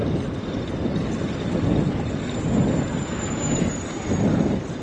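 Wind buffeting a GoPro's microphone while cycling, an uneven low rumble that swells and dips, over the steady noise of rush-hour street traffic.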